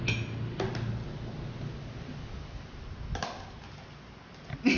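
Metal fork clicking against a ceramic bowl and plates, a few separate sharp clinks with quiet room noise between.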